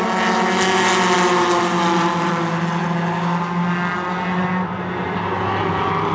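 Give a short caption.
Engines of several tuner-class race cars running laps together, a continuous drone whose pitch bends up and down as the cars come past.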